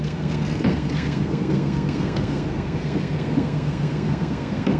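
Leopard 45 catamaran under way in a rough sea, heard from inside the cabin: a steady low drone with rushing wind and water, and two sharp knocks, about half a second in and near the end.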